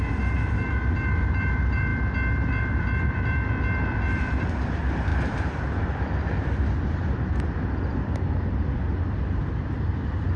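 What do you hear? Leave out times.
Freight train's loaded flatcars rolling past with a steady low rumble and wheel clatter.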